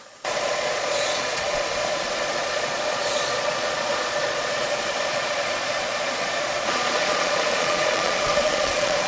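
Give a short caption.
Welding arc crackling and sputtering in several short bursts with brief pauses, as steel reinforcement plates are welded onto a car's subframe.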